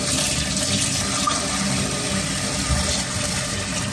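Kitchen tap running a steady stream of water into a plastic basin of glutinous rice, filling it to soak the rice.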